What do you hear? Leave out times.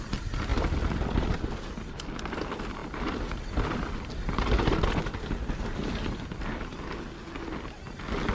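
Mountain bike rolling fast down a dirt and gravel trail: tyre noise over the gravel with frequent knocks and rattles from the bike over bumps, and wind on the microphone.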